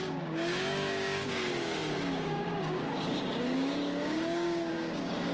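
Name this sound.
car engine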